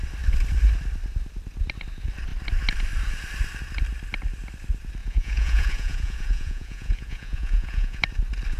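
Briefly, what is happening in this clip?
Skis hissing and scraping over packed snow on a downhill run.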